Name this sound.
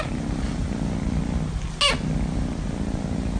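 kitten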